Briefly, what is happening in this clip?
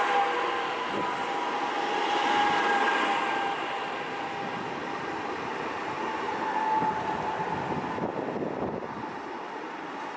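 Electric passenger train pulling alongside a station platform.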